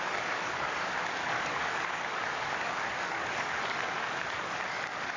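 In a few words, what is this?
applause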